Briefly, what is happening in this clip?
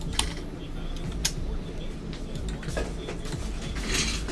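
Typing on a computer keyboard: scattered, irregular key clicks over a low steady hum.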